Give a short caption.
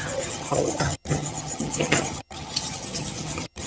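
Colouring on paper.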